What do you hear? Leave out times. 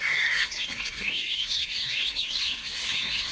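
A flock of house crows cawing over one another in a dense, unbroken chorus of harsh, overlapping calls, as they squabble over food.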